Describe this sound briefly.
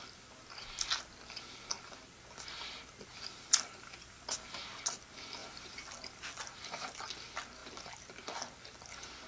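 Close-miked chewing of a mouthful of soft flour-tortilla taco: irregular wet mouth clicks and smacks, a few of them sharper and louder.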